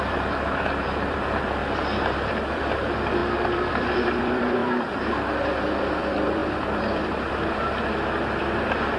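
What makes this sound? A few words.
background noise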